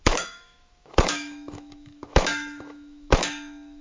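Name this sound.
pistol gunshots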